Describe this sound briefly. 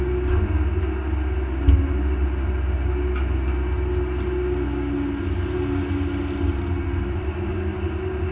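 Mini excavator engine running steadily with a low hum, its tone stepping up and down as the hydraulics move the boom and bucket.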